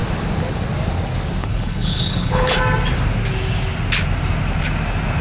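Steady low outdoor rumble, with a short horn toot about two and a half seconds in and a few sharp clicks scattered through the second half.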